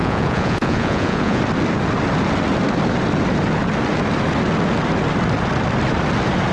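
Steady road and wind noise from a vehicle driving at highway speed, heavy with low rumble. It cuts in abruptly and has a momentary break about half a second in.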